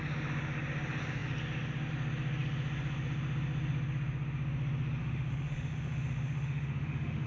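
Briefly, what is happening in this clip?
Approaching diesel freight train: the locomotive engine's steady low drone grows louder as it nears.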